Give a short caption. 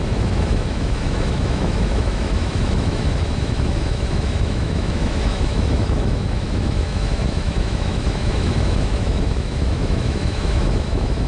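Multirotor drone's motors and propellers whirring steadily as it hovers, heard through its onboard camera, with a faint steady high whine over a heavy rush of wind noise on the microphone.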